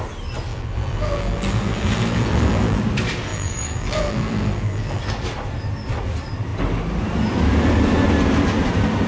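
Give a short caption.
Natural-gas Peterbilt garbage truck standing with its engine running, the engine note swelling up several times as the hydraulics work.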